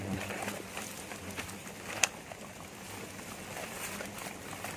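Rustling and scraping of dry grass and plastic sheeting as a small ground wasp nest is dug out by hand with a knife, with sharp clicks just after the start and about two seconds in.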